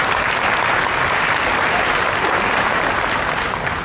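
Applause, a group clapping, fading out near the end.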